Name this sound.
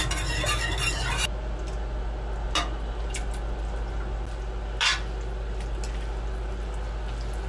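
pan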